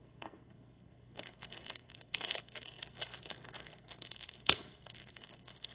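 Packaging of a mystery pin pack being torn open and crinkled by hand, in irregular crackling rustles. One sharp snap near the end is the loudest sound.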